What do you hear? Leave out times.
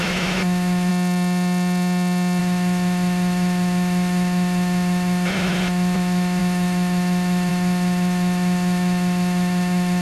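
Loud, steady electrical hum with a ladder of overtones in a light aircraft's cockpit audio feed, holding one pitch throughout.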